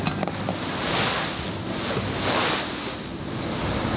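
Bow wave of a trawler under way, water rushing and splashing along the hull and swelling louder twice, about one and two seconds in. Wind buffets the microphone, and the engine hums low and steady underneath.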